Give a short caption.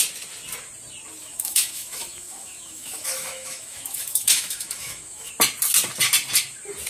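Dry sticks being broken by hand for firewood.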